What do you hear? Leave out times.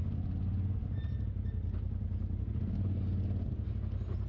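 Off-road vehicle's engine running steadily at low revs while the vehicle creeps along a rocky trail, swelling slightly a couple of times.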